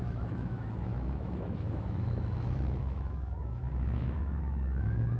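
A heavy machine's diesel engine running with a steady low drone as it pushes down the huts.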